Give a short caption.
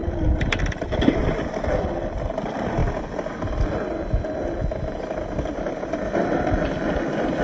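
1/10-scale RC crawler's brushed 27-turn electric motor and geared drivetrain whining and rising and falling with the throttle as it crawls over rocks, tyres crunching and scraping on stone and gravel.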